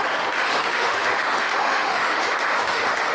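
Audience applauding, a steady stretch of many hands clapping together.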